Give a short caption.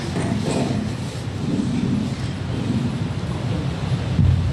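Indistinct murmuring of voices over a steady low rumble.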